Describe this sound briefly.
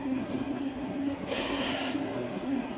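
JR Shikoku 8600 series electric train at the coupling between two units, pulling away from a station: a steady hum.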